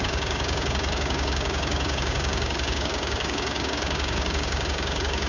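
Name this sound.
tractor engine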